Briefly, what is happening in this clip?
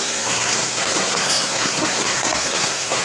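Heavy rain falling steadily, a dense patter of drops.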